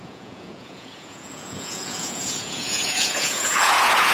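Jet engines of an F/A-18 fighter swelling to a loud roar as it comes in and touches down on the carrier's flight deck, loudest from about three and a half seconds in, with a thin high whine above it.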